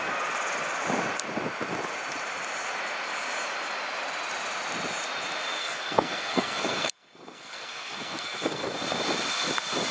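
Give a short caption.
Boeing 757 jet engines on approach and landing: a steady roar with a high whine that slowly glides down in pitch.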